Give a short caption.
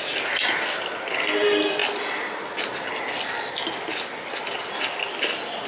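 Close-up eating sounds: wet, squelchy mouth smacks and chewing of rice with dal, with fingers squishing through soupy rice in a steel plate. Many short clicks.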